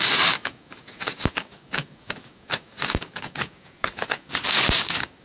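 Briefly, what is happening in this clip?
Plastic mailer bag crinkled and torn open by hand in irregular bursts.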